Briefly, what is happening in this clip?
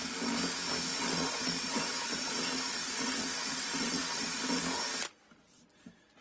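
Cordless DeWalt drill running at speed.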